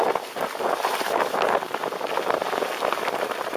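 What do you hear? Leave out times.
Skis hissing and scraping over packed, groomed snow during a fast run, with wind rushing over the microphone; the noise swells and eases repeatedly.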